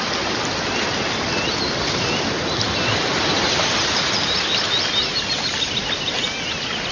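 Steady rush of running water, like a stream, with small birds chirping over it. A quick run of chirps comes in the middle and lasts to near the end.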